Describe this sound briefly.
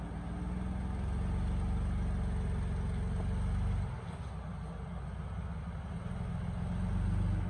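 Lifted Toyota 4Runner's engine working at low revs as it crawls over boulders, revving up and easing off several times.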